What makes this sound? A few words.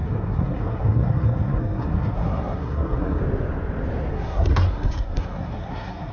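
rumble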